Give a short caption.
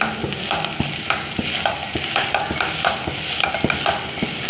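A spatula stirring and scraping a coconut and chana dal filling in a nonstick frying pan.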